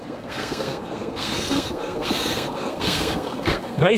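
Dry ice boiling in an air cooler's water tank: a steady rushing, seething hiss that swells in several surges.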